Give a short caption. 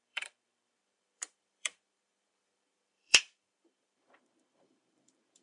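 A clear plastic card scraping through a block of small magnetic balls in about half a dozen rough strokes, splitting off a row.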